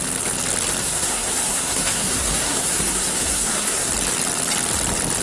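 Scale model 18-cylinder two-row radial engine, based on the Pratt & Whitney R-2800 Double Wasp, running steadily and turning a wooden propeller.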